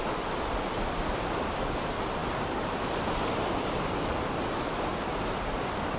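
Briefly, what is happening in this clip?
Sea surf breaking and washing up a sandy beach: a steady rushing noise that swells and eases slightly.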